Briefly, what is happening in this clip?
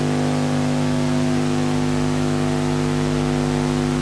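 A steady electrical hum made of several even, unchanging tones over a faint hiss, with no other sound.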